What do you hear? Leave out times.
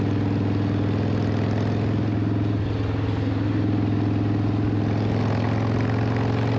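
Cruiser motorcycle engine running steadily at highway speed, heard from the rider's seat as a deep, even drone, with the engine note shifting slightly a few times. Wind rush and tyre hiss on the wet road run under it.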